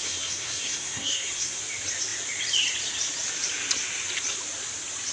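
Outdoor ambience: a steady high hiss with several short bird chirps about one to three seconds in, and a few faint clicks.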